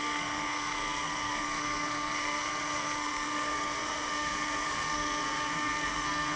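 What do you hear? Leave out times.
Electric heat gun running steadily, a constant hum and whine over rushing air, as it blows hot air onto a circuit board to melt the lead-tin solder.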